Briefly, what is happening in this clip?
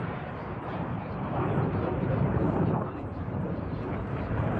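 USAF Thunderbirds F-16 Fighting Falcon jets flying over in formation.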